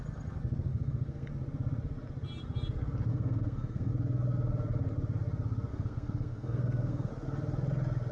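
Royal Enfield Meteor 350's single-cylinder engine running under way, its note swelling and easing with the throttle. A short high beep sounds about two and a half seconds in.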